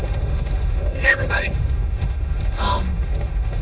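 Steady low rumble of tyres and rough dirt road heard inside the cabin of a Jeep being towed behind a pickup on a tow bar. A person's voice is heard briefly twice over it.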